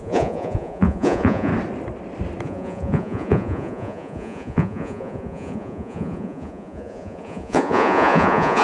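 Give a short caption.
Tennis balls struck by rackets and bouncing on an indoor court during a rally: a scattered series of sharp pops.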